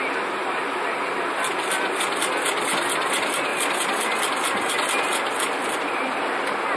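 Paper pages of a manga paperback being flipped by hand: a quick run of crisp page flicks, about five a second, starting after a second and a half and stopping about a second before the end, over a steady hiss.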